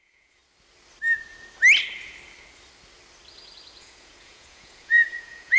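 Northern bobwhite calling twice, about four seconds apart: each call is a short whistled note followed by a loud, sharply rising whistle, the 'bob-white'. A faint chirp from another bird comes between the calls.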